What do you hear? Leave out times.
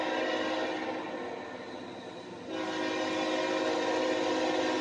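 Norfolk Southern freight locomotive's air horn sounding a chord in long blasts.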